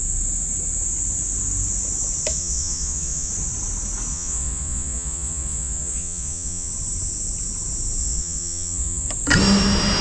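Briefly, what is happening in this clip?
FPV quadcopter's brushless motors idling while armed on the ground: a steady high whine that dips in pitch now and then over a low rumble.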